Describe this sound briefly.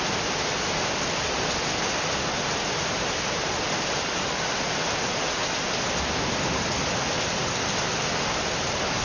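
Heavy rain pouring in a storm, a dense steady hiss.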